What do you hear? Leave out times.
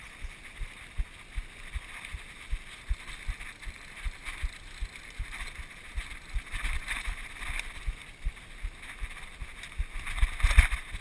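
Mountain bike rolling over a rough dirt singletrack: rattling and frequent small knocks of the bike and its mounted camera over bumps.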